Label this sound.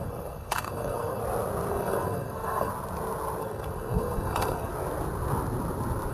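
baseball bat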